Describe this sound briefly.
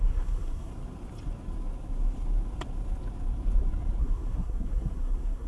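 A car driving slowly in city traffic, heard from inside the cabin.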